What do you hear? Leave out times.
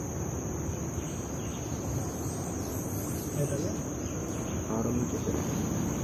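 Insects giving a steady, unbroken high-pitched trill, with faint voices now and then underneath.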